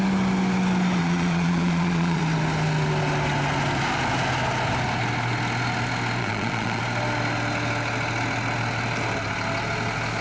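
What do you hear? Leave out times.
Harsco 6700SJ2 track tamping machine's diesel engine and hydraulics running.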